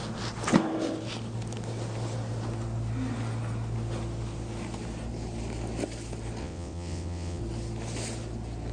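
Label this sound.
chiropractic table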